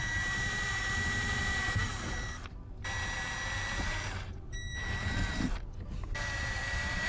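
Cordless drill with a 3/32-inch bit drilling into a plastic gas pedal. The motor whines steadily in four runs broken by short pauses.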